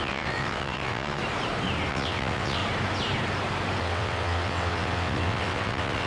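Steady outdoor breeze noise ahead of a thunderstorm, with birds giving a series of short, high, falling chirps, mostly in the first half. A low steady hum runs underneath from about one and a half seconds in.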